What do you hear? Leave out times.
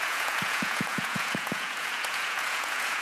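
Audience applauding steadily.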